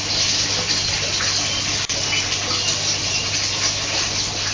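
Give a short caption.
Steady rushing hiss with a low steady hum underneath.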